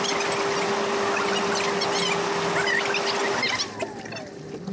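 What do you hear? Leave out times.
Intex inflatable bubble spa running: a steady hum from its motor over the hiss of bubbling water, with small birds chirping on and off.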